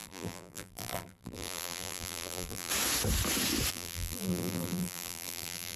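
Thin plastic bag crinkling and rustling as a hand pulls it open and digs into the jewelry inside, with a sharp click about half a second in.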